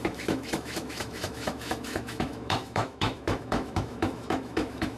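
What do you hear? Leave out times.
A hand patting and pressing tortilla dough flat on a plastic sheet.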